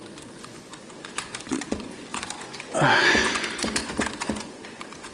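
Typing on a computer keyboard: scattered light key clicks while commands are entered. About two and a half seconds in there is a short vocal sound with falling pitch.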